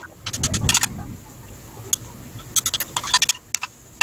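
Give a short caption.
Metal spoon stirring thick sunscreen emulsion in a glass beaker, clinking and scraping against the glass in irregular clicks; the cream is thickening as it cools.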